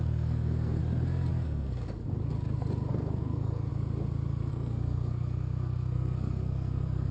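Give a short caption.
Yamaha TDM 850 parallel-twin motorcycle engine running under way on a gravel track.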